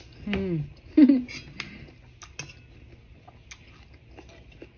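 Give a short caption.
A person chewing crisp slices of unripe green mango with irregular crunches and mouth clicks, and a metal spoon clinking and scraping as it scoops shrimp paste.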